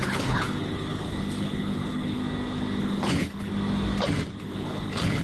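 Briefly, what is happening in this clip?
Juki industrial sewing machine running as a T-shirt collar support is stitched: a steady motor hum, with stitching that comes and goes and scattered sharp clicks.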